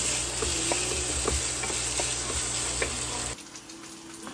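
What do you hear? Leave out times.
Ground pork sizzling in a frying pan while a wooden spatula stirs it, with small scraping knocks.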